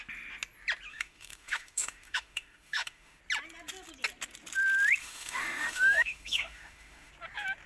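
Rose-ringed (Indian ringneck) parakeet calling: a quick run of short, sharp chirps, then a rising whistle and warbling chatter about halfway through.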